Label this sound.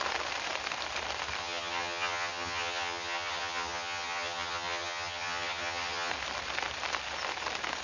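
rain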